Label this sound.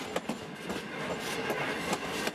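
steam train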